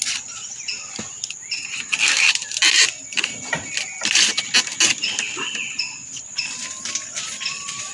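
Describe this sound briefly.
Dry fibre being stripped and torn by hand from a kithul palm's flower stalk: irregular scraping and rustling strokes.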